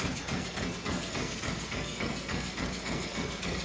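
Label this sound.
punch press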